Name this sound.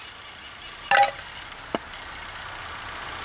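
knife chopping wood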